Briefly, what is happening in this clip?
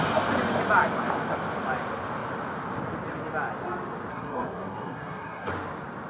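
City street traffic going by: a steady hum of engines and tyres.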